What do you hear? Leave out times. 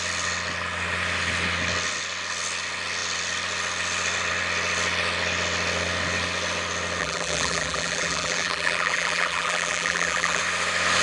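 Big Bud 525/50 four-wheel-drive tractor's Detroit Diesel 16V-92 two-stroke V16 running steadily under heavy load while pulling a wide field cultivator through the soil. It is a deep, continuous diesel drone whose strength swells and dips a little a few times.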